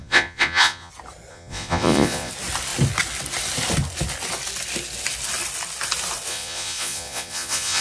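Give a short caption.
A few light clicks and knocks of mold pieces being handled.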